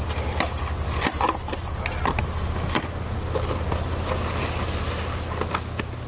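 Cling film being pulled off a dispenser roll and stretched over a plastic mixing bowl: crinkling, crackling plastic with several sharp clicks and snaps, then a steadier rustle as the film is smoothed down over the rim.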